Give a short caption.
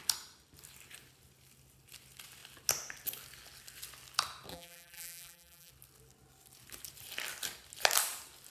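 Hands squishing and pressing glossy slime mixed with foam beads, making irregular pops and crackles, with a few quieter pauses.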